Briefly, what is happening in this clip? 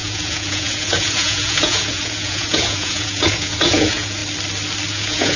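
Stir-frying noodles in a metal wok: a steady sizzle with irregular scraping and knocking of a metal spatula and chopsticks against the pan.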